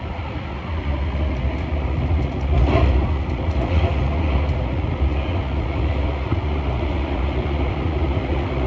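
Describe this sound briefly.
Paris Métro MP14 rubber-tyred electric train heard from on board, pulling away.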